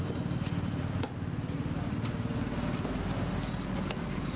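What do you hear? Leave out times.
Steady road-traffic and engine hum.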